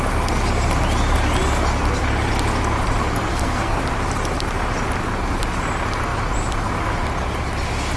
University of Colorado Boulder, Regent Drive, Boulder, CO, USA - Walk along the campus
4 February 2013, 14:35